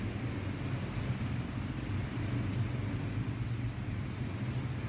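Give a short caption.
Quad bike engines running steadily as the bikes ride through a rock tunnel, the engine note shifting a little in pitch now and then.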